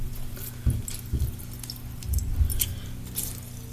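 Lemon wedges being squeezed by hand over a ceramic bowl: soft squelching with a few small clicks scattered through it.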